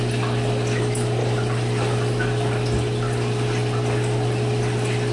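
Steady low hum with a faint even hiss and a few faint ticks: kitchen room tone.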